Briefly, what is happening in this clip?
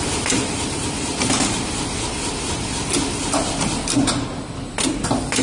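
Automatic radial component insertion machine running: quick, irregular mechanical clicks and clacks over a steady machine hum.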